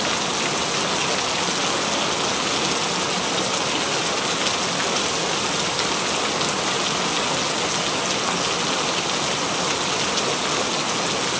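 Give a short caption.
Steady rain falling: an even, bright hiss with no breaks or changes.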